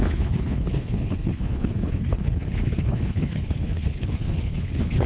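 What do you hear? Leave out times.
Wind buffeting the bike-mounted camera's microphone as a mountain bike rides fast down a dirt trail, with the steady rumble of the tyres on dirt and frequent clicks and rattles from the bike over bumps.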